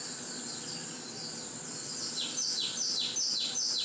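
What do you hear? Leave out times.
Birds chirping on a cat-entertainment DVD played through a tube television's speaker.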